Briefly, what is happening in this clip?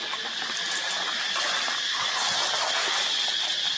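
Steady, high-pitched drone of insects, unbroken throughout.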